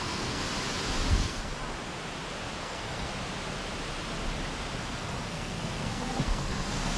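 Waterfall pouring steadily into a pool: an even rush of falling water, with a brief low thump about a second in.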